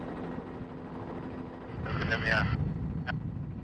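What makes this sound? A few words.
helicopter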